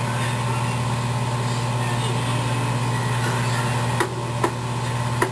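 Steady low electrical hum, with faint voices and a few sharp clicks about four and five seconds in.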